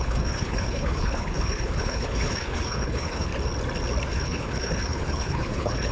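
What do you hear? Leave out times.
Steady trickling, flowing pool water.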